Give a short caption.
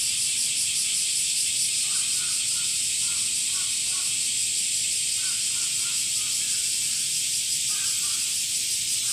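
Cicadas singing in the trees: male cicadas flexing their tymbals make a steady, high-pitched buzzing drone with a fast pulsing texture.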